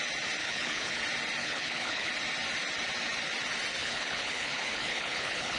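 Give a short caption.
Homemade band sawmill running steadily as its blade rips lengthwise through a squared mahogany log, a continuous even cutting whine with no breaks.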